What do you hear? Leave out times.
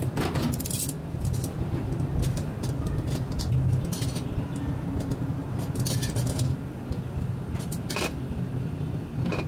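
Spring rolls frying in hot oil in a metal wok: sizzling and crackling, with scattered sharp clicks of metal tongs against the wok, over a steady low hum.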